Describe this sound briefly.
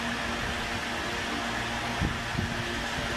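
A steady mechanical hum from a running motor, even in level, with a few faint steady tones in it. A few soft knocks from the pipe being handled close to the microphone.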